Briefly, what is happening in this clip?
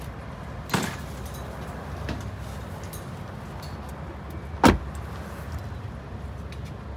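Car on the move.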